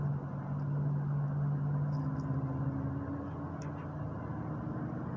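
Steady drone of a bus cruising at highway speed, heard from inside the cabin: a low engine hum over road and tyre rumble, with a couple of faint ticks in the second half.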